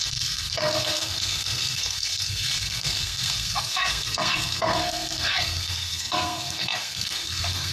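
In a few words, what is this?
frying garlic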